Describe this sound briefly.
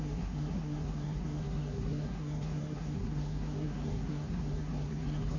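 Steady mechanical drone of a running motor, holding one pitch.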